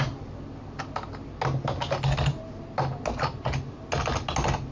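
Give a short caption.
Typing on a computer keyboard: quick runs of keystrokes broken by short pauses.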